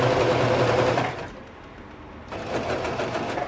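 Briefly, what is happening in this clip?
Domestic electric sewing machine stitching fabric at a steady speed.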